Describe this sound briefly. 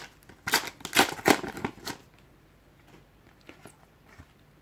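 Foil booster sachet of Panini Adrenalyn XL trading cards being torn open and crinkled, with several sharp ripping rustles as the cards are pulled out.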